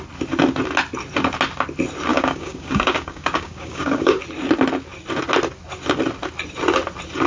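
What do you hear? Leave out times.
Close-up chewing of a bitten-off piece of a miniature baked clay pot (edible clay).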